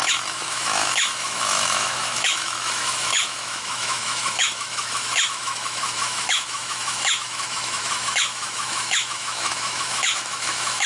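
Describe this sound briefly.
Battery-powered walking toy dog's gear motor whirring.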